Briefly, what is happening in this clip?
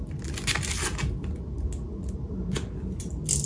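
Clear plastic packaging crinkling and rustling as it is handled, with scattered light clicks and taps.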